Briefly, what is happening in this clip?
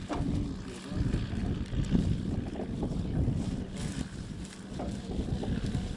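Wind buffeting the microphone: an uneven low rumble that swells and eases throughout.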